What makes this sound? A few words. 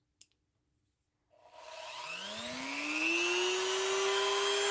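rotary tool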